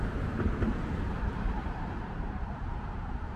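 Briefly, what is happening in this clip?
Road traffic on a busy city street.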